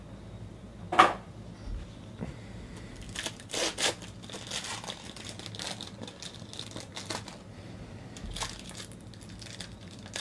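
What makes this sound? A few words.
card pack wrapper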